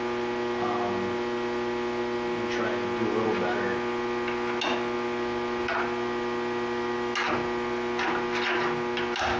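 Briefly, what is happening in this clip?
Electric arc welder laying a bead.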